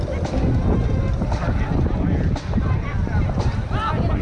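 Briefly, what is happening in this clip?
Wind buffeting the camera's microphone in a steady low rumble, with the chatter of people walking close by.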